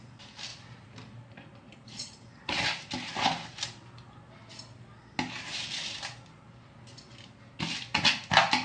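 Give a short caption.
Stainless-steel mixer-grinder jar and kitchen utensils clattering and scraping in irregular bursts, as batter is scraped out of the jar and soaked rice is tipped from a plastic bowl into the steel jar.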